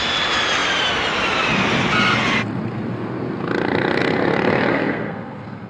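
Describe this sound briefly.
An aircraft engine running past, its noise growing louder while a whine falls slowly in pitch.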